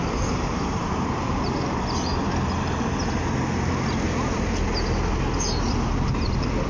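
Street ambience on a seaside promenade: a steady low rumble of street noise, with a few short, faint high chirps about two seconds in and again around six seconds.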